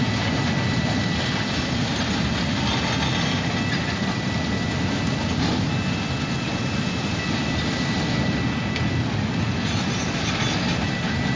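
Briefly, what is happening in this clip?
Container freight train rolling across a level crossing: a steady low rumble of wheels and flatcars on the rails.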